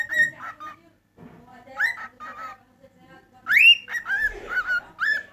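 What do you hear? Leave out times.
Cockatiel singing.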